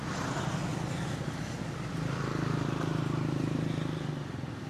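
A motor vehicle's engine going past, a steady low hum that swells from about two seconds in and fades near the end.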